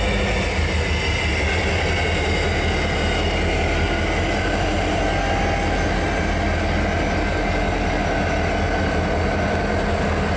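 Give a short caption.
Diesel freight locomotives passing slowly over a wooden trestle, their engines running with a steady low drone.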